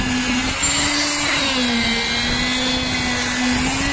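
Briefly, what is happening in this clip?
Hand-held electric concrete needle vibrator running steadily with its poker in fresh concrete, its motor giving a steady whine whose pitch sags and recovers a few times.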